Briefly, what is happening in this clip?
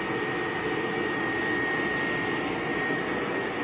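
Dry-cleaning machine running.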